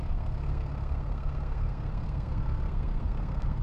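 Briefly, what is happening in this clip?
Diesel engine of a lifted off-road wrecker truck idling steadily, a deep even rumble.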